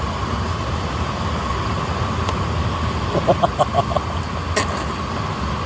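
Steady rushing noise outdoors, with a quick run of short clinks or taps about three and a half seconds in and a single sharp click near five seconds.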